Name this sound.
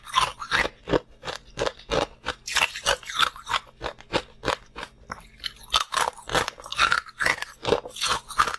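ice chewing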